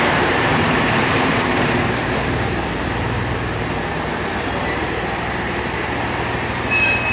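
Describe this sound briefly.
A train running along a station platform.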